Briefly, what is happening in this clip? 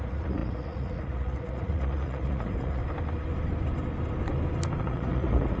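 Outboard motor pushing a 16-foot boat along a river.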